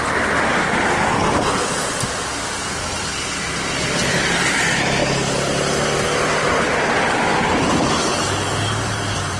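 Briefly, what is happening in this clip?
Road traffic.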